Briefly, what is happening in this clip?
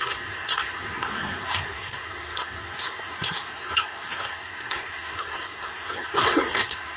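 Eating noises: scattered soft clicks and smacks of people eating rice and fish curry with their hands.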